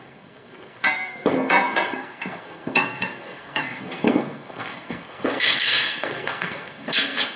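Dishes and cutlery clinking and knocking as a dining table is laid: a string of sharp clinks starting about half a second in, some ringing briefly.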